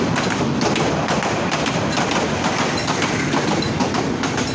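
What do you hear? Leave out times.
A passenger train approaching, growing louder.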